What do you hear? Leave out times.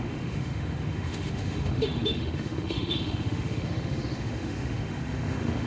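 Steady low rumble of nearby road traffic.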